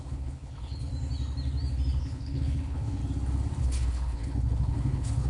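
Low, steady engine rumble from a motor vehicle nearby, growing louder, with a few short bird chirps in the first half.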